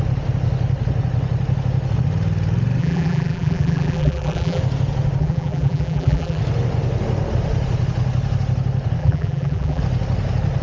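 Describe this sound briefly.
Ducati Streetfighter V2's 955 cc V-twin engine running steadily.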